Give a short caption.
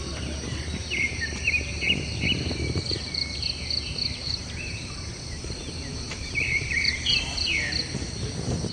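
Steady chorus of insects shrilling in the background.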